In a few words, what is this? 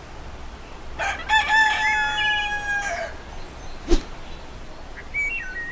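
rooster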